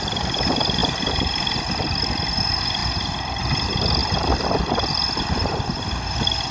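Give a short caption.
Diesel engines of a single-drum road roller and a bulldozer running steadily on a dirt site, with wind buffeting the microphone.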